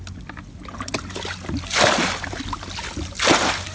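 Muddy water being bailed out with buckets: two loud splashes about a second and a half apart as buckets are dumped, with trickling and sloshing between.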